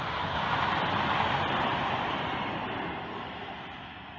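Polregio passenger train rushing past over the level crossing, its noise peaking about a second in and then fading as it moves away.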